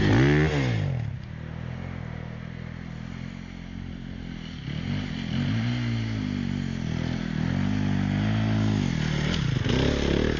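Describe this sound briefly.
Enduro dirt bike engine revving up and down as the throttle is worked over a rough forest trail.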